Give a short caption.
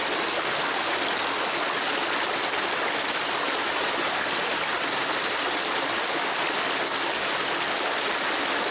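River water flowing steadily, an even rushing hiss without breaks or changes.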